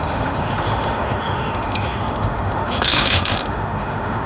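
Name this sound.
ice cubes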